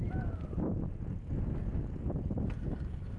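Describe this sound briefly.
Wind buffeting the microphone of a moving camera, with the rattle and clicks of a bicycle being ridden.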